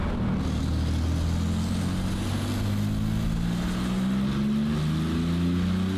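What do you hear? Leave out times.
Porsche 997 Turbo S twin-turbo flat-six with a Capristo exhaust on a chassis dyno.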